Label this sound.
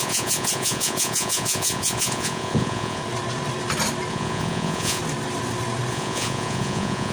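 spray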